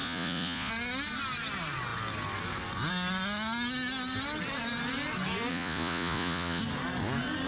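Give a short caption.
Several RC race cars' small two-stroke engines racing together, many pitches overlapping and rising and falling as each one revs and backs off.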